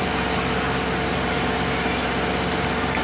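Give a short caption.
Steady outdoor din with a constant drone carrying two steady hum tones, and faint distant voices now and then.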